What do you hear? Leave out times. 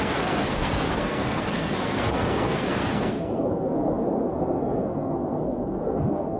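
Whitewater rapids of the Arkansas River rushing and splashing around a kayak, heard close up from the boat: a steady low rush.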